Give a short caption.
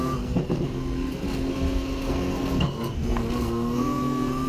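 BMW 323ti's straight-six engine heard from inside the stripped-out cabin, revving up and falling back again and again as the car accelerates hard and lifts off through the slalom.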